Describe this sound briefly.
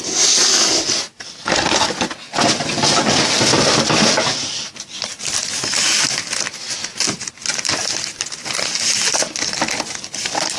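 Foil-wrapped football card packs crinkling and rustling as they are handled, on and off, with small taps in between.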